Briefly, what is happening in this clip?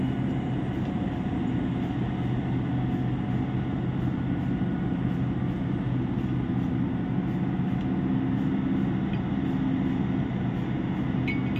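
Mining haul dump truck running past: a steady low engine rumble with a high drivetrain whine.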